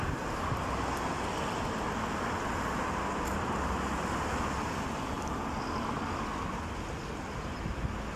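Steady city street ambience: the even hum of road traffic.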